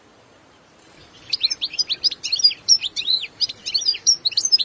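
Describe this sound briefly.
European goldfinch singing.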